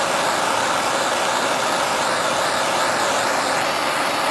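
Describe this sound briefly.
Propane torch burning with a steady, even hiss while it heats a steel knife blade for heat treating.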